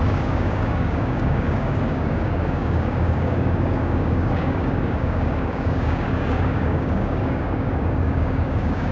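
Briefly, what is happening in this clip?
Steady harbour ambience: a constant low engine hum under a wash of noise.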